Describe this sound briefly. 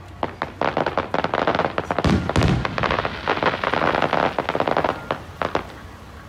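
Aerial fireworks going off: rapid crackling pops from the bursting shells.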